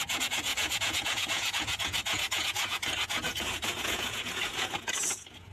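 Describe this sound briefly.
A hand-held hacksaw blade sawing through CPVC pipe with quick, rapid back-and-forth strokes.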